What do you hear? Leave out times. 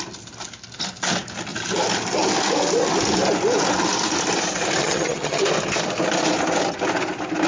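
Honda walk-behind lawn mower pushed by hand over concrete sidewalk.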